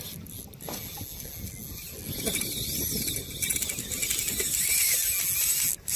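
Large-arbor fly reel spinning as a hooked shark runs off line, its drag clicking rapidly with a wavering whine, growing louder over the second half.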